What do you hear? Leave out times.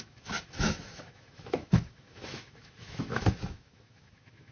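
Maine Coon kittens scrabbling about on a towel in a cardboard box.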